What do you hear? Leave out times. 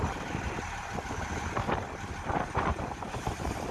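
Wind buffeting the microphone over the rush of water along the hull of a sailboat under way: a steady noisy rumble with irregular gusts.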